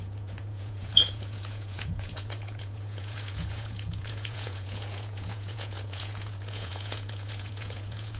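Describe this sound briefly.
Plastic packaging crinkling and rustling as it is handled and pulled away from an action figure.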